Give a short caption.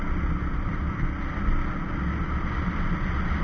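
Wind rushing over the microphone of a moving Bajaj Pulsar 220F, with the bike's single-cylinder engine running underneath at road speed.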